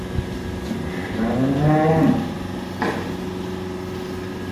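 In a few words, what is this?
cow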